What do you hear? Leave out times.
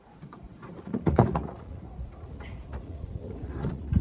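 A few heavy thumps and knocks.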